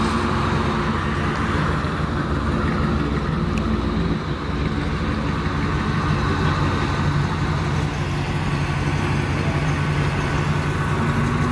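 Classic car engines running as the cars drive slowly past, a steady low engine hum with engine speed rising briefly near the end.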